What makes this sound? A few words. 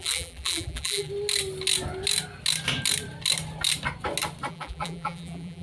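ratchet wrench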